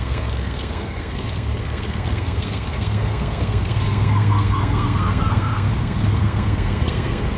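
Water running from a garden hose and splattering on wet concrete, over a low steady hum. A short wavering chirp sounds about four seconds in.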